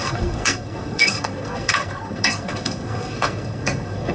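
Metal spoon stirring in a metal pressure cooker pot, with about six sharp clinks, some ringing briefly, coming unevenly about every half second.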